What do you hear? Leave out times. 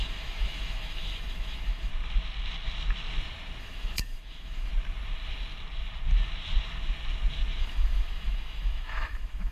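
Wind buffeting the microphone of a bike-mounted action camera while a mountain bike's tyres roll over a gravel singletrack.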